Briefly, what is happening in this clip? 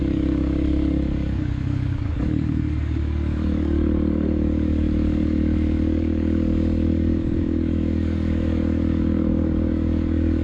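Suzuki DRZ400SM's single-cylinder four-stroke engine running steadily under way on a dirt road, its note dipping and coming back up a few times as the throttle eases and opens.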